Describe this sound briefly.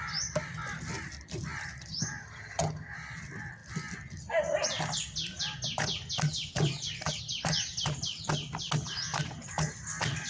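Wooden pestle pounding green mango in a stone mortar.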